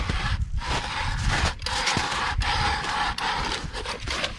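Footsteps crunching on soft, slushy pond ice, about one step a second, with low thuds as each foot lands.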